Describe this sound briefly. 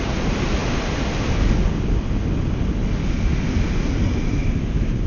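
Wind buffeting the camera's microphone in flight under a tandem paraglider: a loud, steady rushing noise, heaviest in the low end, that swells and eases slightly.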